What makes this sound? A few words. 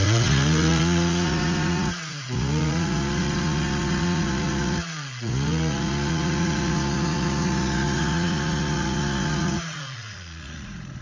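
brush cutter engine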